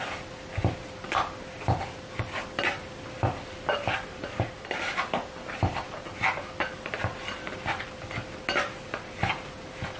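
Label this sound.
dough scraper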